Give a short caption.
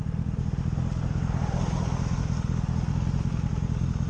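Motorcycle engine heard from on the bike while riding.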